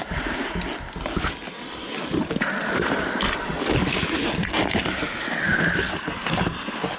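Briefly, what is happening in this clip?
Footsteps in rubber boots through dry brush and sticky clay mud: twigs cracking and snapping underfoot, boots squelching, and rubber rain pants rustling and rubbing with each step, in irregular clicks and cracks.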